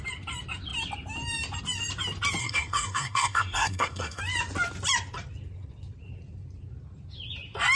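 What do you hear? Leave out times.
Pet foxes calling.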